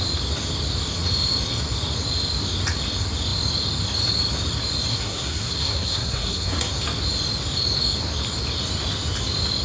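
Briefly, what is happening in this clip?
Outdoor chorus of insects: a steady, high, rapidly pulsing trill with a thinner continuous buzz above it, over a low background rumble.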